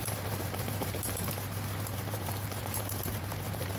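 Natto being whipped with a thin plastic stirrer in a foam tray: a quick, irregular patter of small clicks as the sticky beans begin to froth.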